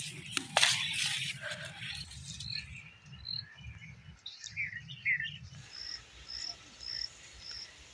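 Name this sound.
bird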